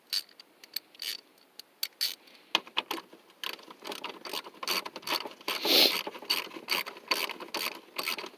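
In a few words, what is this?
ratchet wrench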